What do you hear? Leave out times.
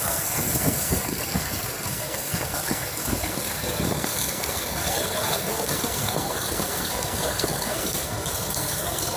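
Vintage threshing machine running at work, a steady, dense mechanical rattle and clatter from its moving parts and straw blower as sheaves are fed in.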